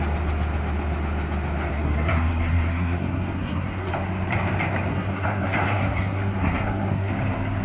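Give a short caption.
Tracked hydraulic excavator's diesel engine running under load while the bucket digs into dirt and broken rock, with scraping and knocking from the bucket.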